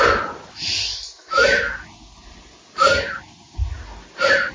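A woman's faint, short breathy exhalations, one about every second and a half, in time with the repetitions of a side-lying pilates leg lift.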